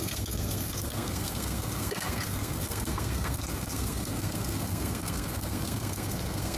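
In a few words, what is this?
frying food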